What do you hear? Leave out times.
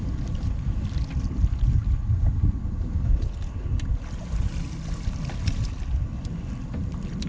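Wind rumbling on the microphone over water sloshing and splashing against the side of a boat, with a few short knocks.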